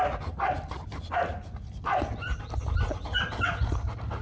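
Rottweilers giving short, muffled barks and huffs, four of them in the first two seconds, then quieter snuffling and mouthing at a hand.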